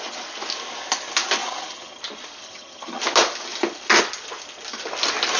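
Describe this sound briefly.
A cardboard shipping box sealed with packing tape being opened by hand. The cardboard and tape rustle, scrape and tear.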